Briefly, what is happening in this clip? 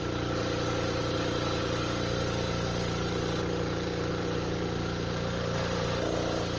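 Small single-cylinder piston air compressor running steadily, pumping air into its tank now that its intake draws air properly again after repair.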